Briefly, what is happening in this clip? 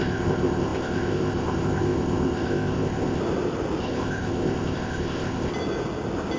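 Locomotive air horn sounding several notes at once in two groups of blasts.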